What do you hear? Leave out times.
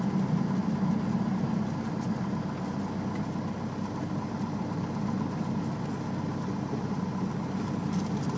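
Cessna 172's piston engine and propeller running steadily at low power on the ground, heard from inside the cabin.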